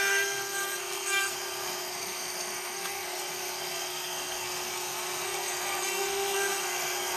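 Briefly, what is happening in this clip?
Compact trim router with a flush-trim bit running steadily while routing a recess into a wooden gun stock through a template jig.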